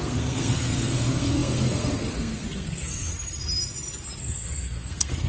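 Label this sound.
garbage truck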